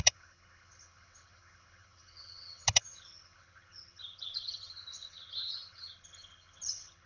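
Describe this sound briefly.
Small birds chirping and twittering over a faint steady hiss.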